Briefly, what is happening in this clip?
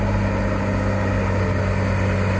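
Komatsu D53P bulldozer's diesel engine running steadily with a low, loud drone.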